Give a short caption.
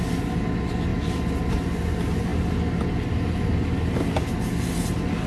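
Steady hum of a heater's blower fan.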